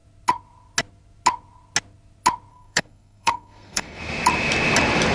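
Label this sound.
clock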